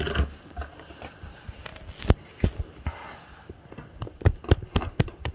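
A cardboard advent calendar door being opened and the packaging inside handled: irregular sharp taps and clicks of card, with short bursts of crinkling and rustling.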